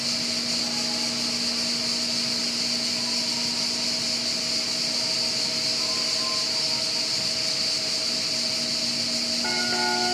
Saintes-Maries-de-la-Mer, Frankreich - Château d'Avignon en Camargue - Ambience 'Le domaine des murmures # 1'
Château d'Avignon en Camargue - Ambience 'Le domaine des murmures # 1'.
From July, 19th, to Octobre, 19th in 2014, there is a pretty fine sound art exhibiton at the Château d'Avignon en Camargue. Titled 'Le domaine des murmures # 1', several site-specific sound works turn the parc and some of the outbuildings into a pulsating soundscape. Visitors are invited to explore the works of twelve different artists.
In this particular recording, you will notice sounds from different works by Julien Clauss, Emma Dusong, Arno Fabre, and Franck Lesbros, the drone of the water pump from the nearby machine hall as well as the sonic contributions of several unidentified crickets, and, last but not least, the total absence of sound from an installation by Emmanuel Lagarrigue in the machine hall.
[Hi-MD-recorder Sony MZ-NH900, Beyerdynamic MCE 82]
14 August 2014, ~14:00